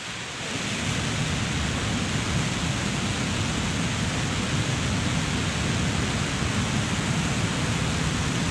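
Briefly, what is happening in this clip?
Relativity Space's 3D-printed rocket engines firing in a static-fire test.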